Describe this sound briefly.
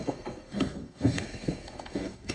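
Fluffy slime with crumpled green foil pieces being pressed and kneaded by hand: the foil crinkles and crackles amid soft squishes and pops of the slime, in an irregular run of many small clicks.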